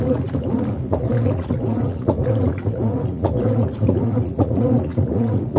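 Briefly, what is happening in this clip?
Consul 13 kg top-loading washing machine agitating a tub of water and clothes: a steady motor hum with water churning in a regular, pulsing rhythm.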